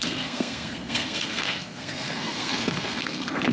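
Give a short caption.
Large zucchini leaves and hollow stems rustling as the plants are handled, with irregular crackles and snaps as zucchini are cut from the vine with a knife.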